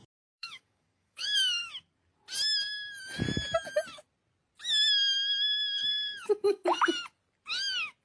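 A young kitten mewing over and over in high-pitched cries: several short, arching mews and two long drawn-out ones. A low bump is heard about three and a half seconds in.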